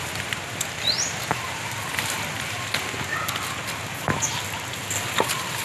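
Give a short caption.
Scattered sharp clicks and small snaps from hands working a stick-and-string ground snare into dry soil and twigs.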